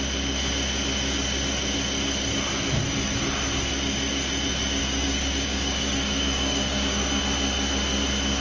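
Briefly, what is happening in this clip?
Fadal CNC vertical mill milling a knurled aluminum motorcycle footpeg under flood coolant. Its spindle and cutter run with a steady high whine over the hiss of the coolant spray.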